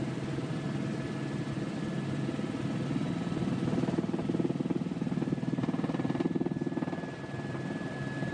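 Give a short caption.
Helicopter engine and rotor noise heard from inside the cabin in flight.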